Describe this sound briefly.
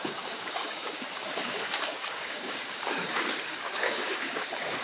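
Water sloshing and splashing irregularly in a shallow stream as a diver moves through it while fishing.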